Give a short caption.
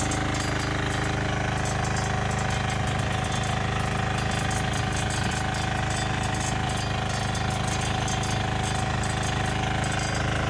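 10 HP power weeder's single-cylinder engine running steadily under load, its centre rotary tines churning through the soil.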